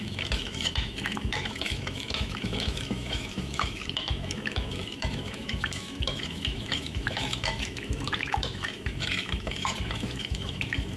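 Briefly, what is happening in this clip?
A metal spoon stirring hot liquid in a glass Pyrex measuring jug, clinking irregularly against the glass again and again.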